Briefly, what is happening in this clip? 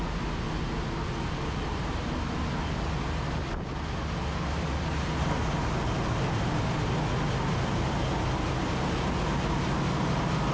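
Loud, steady din of a cruise ship engine room, dominated by the running MaK VM43C V-12 medium-speed main diesel engines with a constant low hum.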